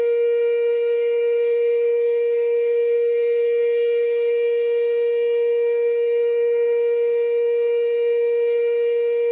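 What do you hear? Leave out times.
Sentry 3V8 outdoor warning siren sounding its steady alert signal, holding one pitch.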